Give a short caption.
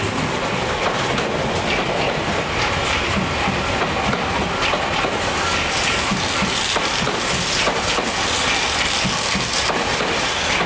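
Electric commuter train running past on the station tracks.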